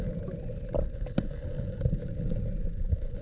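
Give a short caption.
Muffled underwater rumble of a scuba diver's gear.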